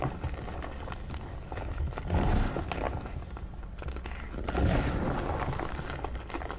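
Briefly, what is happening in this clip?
Hands squeezing and crushing lumps of reformed gym chalk, a dry crackling crunch as the chalky chunks crumble to powder.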